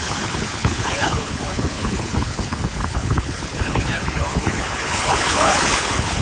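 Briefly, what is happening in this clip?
Wind buffeting the microphone over the steady wash of surf breaking on the jetty and pier below, with faint voices of people talking.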